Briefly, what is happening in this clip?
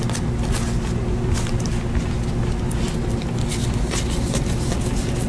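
Stack of cardboard basketball trading cards being flipped through by hand, with soft sliding and a few sharp clicks as cards snap past each other, over a steady low hum.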